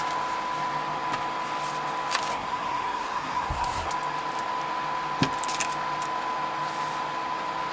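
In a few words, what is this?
electric fan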